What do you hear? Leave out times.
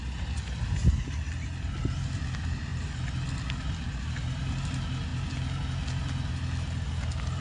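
Vintage Volkswagen Beetle's air-cooled flat-four engine running as the car creeps along at walking pace, its pitch rising and falling with the throttle a few times.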